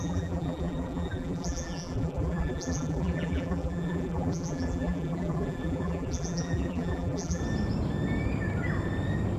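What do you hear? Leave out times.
Forest ambience.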